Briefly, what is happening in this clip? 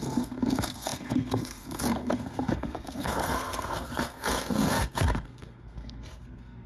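Cardboard backing of a blister-card toy package being torn by hand, with the plastic blister crinkling as the toy car is pried out.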